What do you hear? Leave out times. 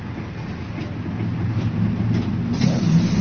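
Bus engine running and road noise heard from inside the cabin while driving, a steady low hum. Two bursts of hissing cut in.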